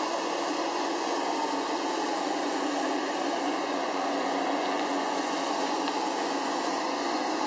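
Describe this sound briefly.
Gremo 1050H harvester's diesel engine and hydraulics running steadily while the crane swings the harvester head.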